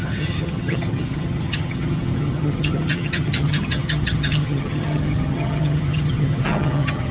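Crickets chirring in one steady, high tone, with a quick run of about eight clicks a few seconds in and a single thump near the end.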